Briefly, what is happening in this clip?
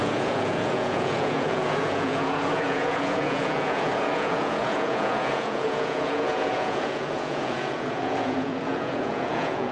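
A field of IMCA modified dirt-track race cars racing together, their V8 engines running loud and steady under throttle.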